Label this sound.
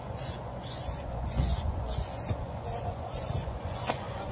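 spray can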